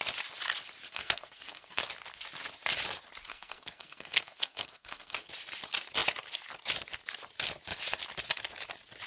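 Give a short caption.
Paper money bills being rustled and handled.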